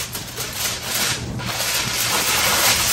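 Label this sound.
aluminium foil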